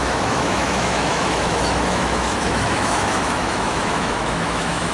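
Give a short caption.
Road traffic driving past: cars and trucks going by one after another, with engine rumble and tyre noise swelling and fading as each passes.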